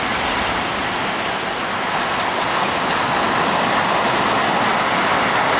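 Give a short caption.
Ocean surf washing onto a sandy beach.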